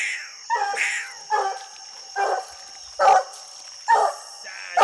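Black and tan coonhound barking at the base of a tree, a steady run of about eight loud barks roughly two-thirds of a second apart: the hound's treeing bark, the sign it has a raccoon up the tree.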